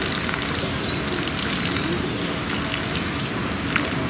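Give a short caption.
Outdoor ambience.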